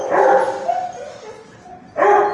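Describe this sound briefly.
Several dogs barking almost without pause in a tiled shelter kennel room, their barks and yips overlapping.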